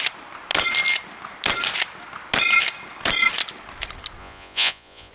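Shotgun firing about six shots, roughly one a second with a longer gap before the last. Each shot is followed by a short clatter and a brief metallic ring.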